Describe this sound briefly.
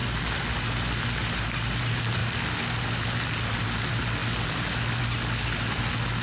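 Steady low mechanical hum under a constant hiss.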